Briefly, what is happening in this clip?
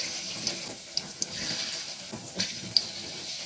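Battered cauliflower florets deep-frying in hot oil in a wok, sizzling in surges.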